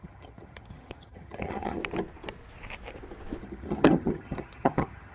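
Plastic engine cover being worked loose and pulled off the engine: rubbing and creaking plastic with scattered knocks, the sharpest a cluster about four to five seconds in. A low rumble fills the first second or so.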